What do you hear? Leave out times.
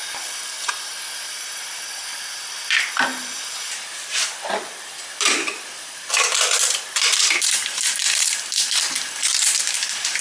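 Cooking sounds at a stove: clusters of clinks and knocks from utensils and dishes against a pan.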